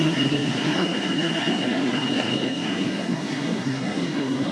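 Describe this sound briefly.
R68-series subway train getting under way in a tiled underground station.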